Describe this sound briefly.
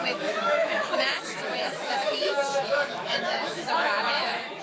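Indistinct, overlapping chatter of several people talking at once in a busy restaurant dining room; no single clear voice stands out.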